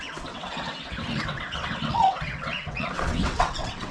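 A flock of mixed farmyard birds, poultry and ducks, calling at once: many short chirps and squawks overlapping, with a louder call about two seconds in and another near the end.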